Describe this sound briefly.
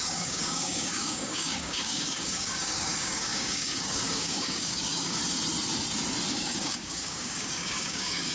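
Flow Mach 100 waterjet's high-pressure jet cutting sheet material, a loud steady hiss.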